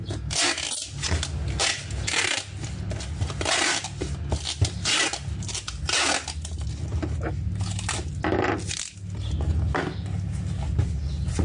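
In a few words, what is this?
kitchen utensils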